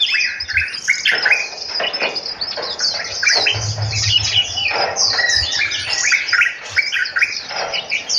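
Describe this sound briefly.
A mixed group of caged songbirds chirping and singing at once: a dense, unbroken chorus of overlapping high chirps and whistled phrases.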